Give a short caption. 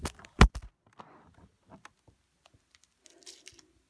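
Crinkling and tearing of a Hershey's chocolate bar wrapper being handled and opened, in several irregular bursts with long quiet gaps.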